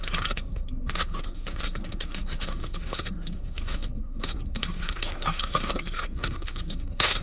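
Candy bar wrapper being torn open and crinkled by hand: a run of quick rustles and tears, with one louder rip near the end.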